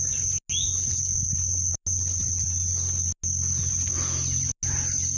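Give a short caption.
Steady high-pitched insect drone.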